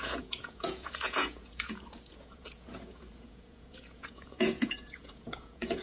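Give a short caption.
Close-up mouth sounds of a person eating noodle soup: wet chewing and lip smacks throughout.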